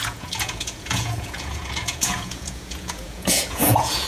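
Hands rubbing and sloshing in soapy water in a metal basin, with small faint splashes and drips; a couple of slightly louder splashes come near the end.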